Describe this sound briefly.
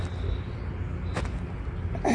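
A few sparse, irregular clicks from a socket ratchet with a 15 mm socket tightening a license plate bracket bolt, over a steady low hum.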